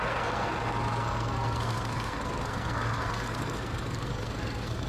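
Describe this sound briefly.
Boeing 737 CFM56 turbofan engines at taxi power.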